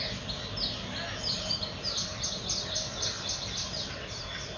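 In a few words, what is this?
bird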